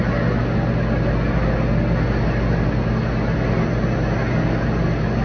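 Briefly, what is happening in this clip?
A steady low mechanical hum runs throughout.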